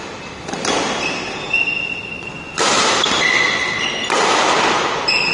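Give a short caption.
Badminton rally.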